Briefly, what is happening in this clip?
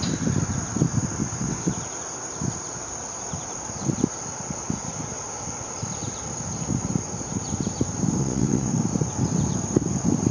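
Steady high-pitched insect chorus.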